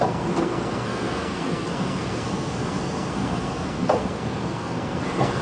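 Bin washer and dumper line with its roller conveyors running: a steady mechanical hum and rumble, with sharp clanks near the start, about three and a half seconds in and near the end.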